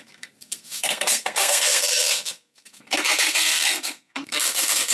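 Cordless ratchet running in four rasping bursts, a second or so each with short pauses between, as it spins out 10 mm fender bolts.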